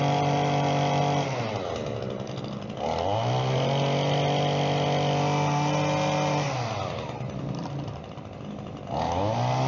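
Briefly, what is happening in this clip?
Two-stroke gas string trimmer engine being run up.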